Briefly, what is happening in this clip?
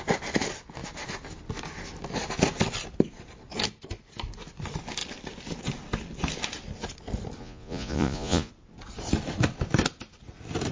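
Scissors snipping and slicing through packing tape on a cardboard box, in an irregular run of short cuts, with the tape tearing and the cardboard rustling as the box is opened.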